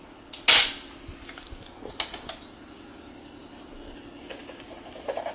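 Hand pop-rivet tool setting a blind rivet into a metal bracket: one sharp, loud snap about half a second in as the rivet's mandrel breaks off, followed by a few faint clicks and knocks.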